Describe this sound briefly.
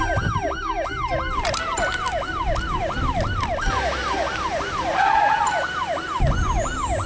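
Police-style yelp siren.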